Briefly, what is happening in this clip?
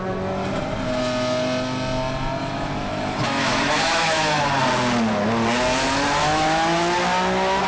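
Racing car engines revving hard, the pitch sweeping up and down quickly with throttle blips and gear changes.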